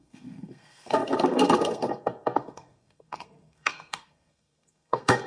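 Red plastic measuring cup tapped and shaken against a plastic funnel set in a glass mason jar to empty out flour: a burst of rapid rattling clicks, then a few separate knocks, the loudest near the end.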